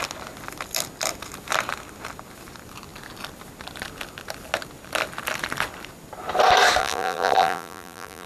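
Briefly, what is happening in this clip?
Masking tape being peeled off a car's freshly painted body panel in short rips and crumpled in the hand.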